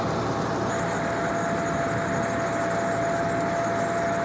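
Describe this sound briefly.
Tractor engine running steadily under load while pulling a precision planter, with a steady high whine over the engine noise.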